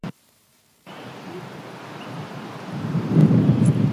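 Outdoor ambience with wind rumbling on the microphone, cut off briefly near the start by an edit and gusting louder in the last second.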